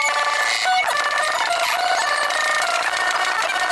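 Live rock band with drum kit played back at many times normal speed, which pitches the whole mix up into a dense chatter of high squealing tones over a rapid patter of drum hits.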